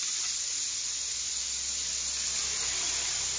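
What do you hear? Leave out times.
Chicken pieces deep-frying in a large pot of oil, about ten minutes into frying: a dense, steady sizzle of bubbling oil.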